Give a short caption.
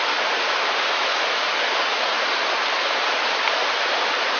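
Steady rushing of flowing stream water.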